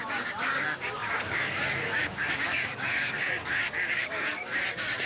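Many birds calling over one another in a dense, continuous chorus of short calls.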